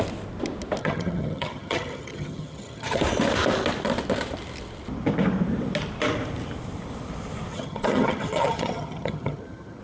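Skateboard on concrete: a string of sharp wooden knocks and clacks from the board popping, landing and hitting the ground, with stretches of wheels rolling between them. The loudest knock comes about eight seconds in.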